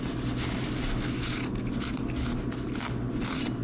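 Paper napkin rubbing against the base of an aluminium CPU cooler heatsink in quick, irregular strokes, about three or four a second, wiping off old thermal paste.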